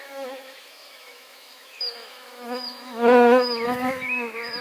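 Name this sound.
insect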